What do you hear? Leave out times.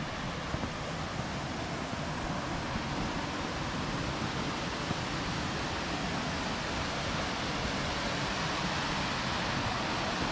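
Gankutsu Falls, a waterfall, rushing steadily into its pool.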